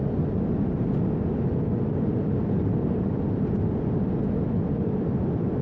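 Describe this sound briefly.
Jet airliner cabin noise in cruise, heard inside the cabin.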